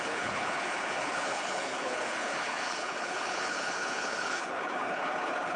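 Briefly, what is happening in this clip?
Metal lathe running with a steady whine while abrasive paper is held against the spinning steel rod, giving a continuous rubbing hiss as the rod is polished.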